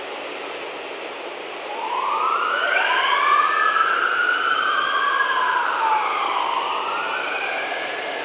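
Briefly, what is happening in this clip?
Emergency vehicle sirens wailing.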